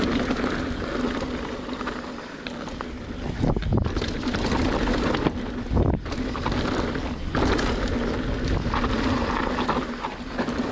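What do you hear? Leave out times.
A YT Capra enduro mountain bike descending a rough, rocky downhill trail at speed: wind buffeting the microphone, tyres rolling over dirt and rock, and the bike rattling, with a steady low buzz underneath.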